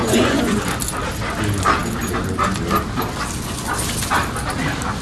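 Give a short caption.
Search-and-rescue German shepherds panting and whining softly, with no barking, mixed with scattered small clicks and rustles.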